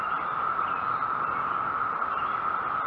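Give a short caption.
Chorus of 17-year periodical cicadas: a steady, unbroken drone, with faint short bird chirps scattered over it.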